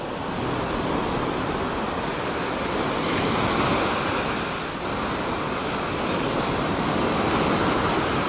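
Ocean surf breaking and washing up a sandy beach: a steady rush of foaming water that swells and eases with the waves.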